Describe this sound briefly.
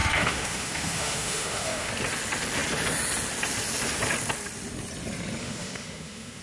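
Mountain bikes riding past on a dry dirt trail, their tyres hissing and crunching over gravel and dust in several swells as riders go by.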